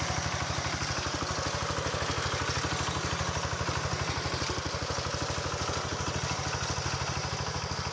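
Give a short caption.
Kentavr MB 1010DE-6 walk-behind tractor's single-cylinder diesel engine running steadily with a rapid, even beat as the tractor drives off.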